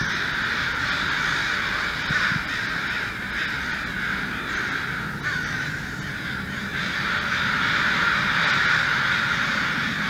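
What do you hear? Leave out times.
A large flock of crows cawing continuously, many calls overlapping into a steady din.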